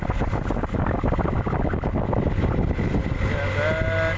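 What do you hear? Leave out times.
Fishing boat's inboard engine running steadily under way, a constant low hum with rapid pulsing, mixed with wind and rushing water.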